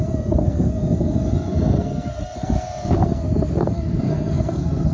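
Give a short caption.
Quadcopter's four Emax 2204 brushless motors and triblade propellers whining steadily in flight.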